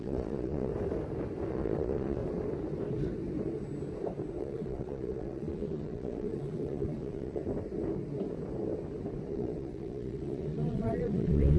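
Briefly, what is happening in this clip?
Amusement ride car running along its elevated track: a steady mechanical rumble.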